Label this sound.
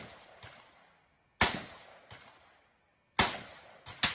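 gunshots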